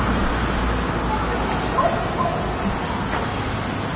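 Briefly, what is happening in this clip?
Crickets chirping in a steady, high-pitched continuous chorus.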